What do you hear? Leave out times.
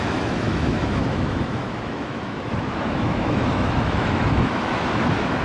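Wind rumbling on the microphone over the steady wash of surf.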